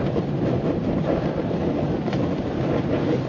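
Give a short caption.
Steady wind rush over the microphone while riding downhill, mixed with the hiss and scrape of a snowboard sliding over groomed snow.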